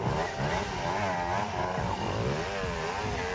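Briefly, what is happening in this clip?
Dirt bike and ATV engines revving, their pitch rising and falling over and over.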